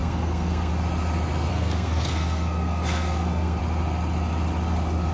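NIGATA NFB6C asphalt paver's diesel engine running steadily at working speed, a loud low drone, with two short hissing bursts about one and a half and two and a half seconds in.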